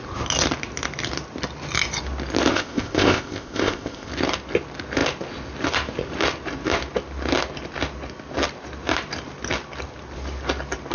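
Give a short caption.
Tanghulu being bitten and chewed close up: the hard sugar-candy shell cracks and crunches in many sharp, irregular snaps, mixed with wet chewing of the fruit inside.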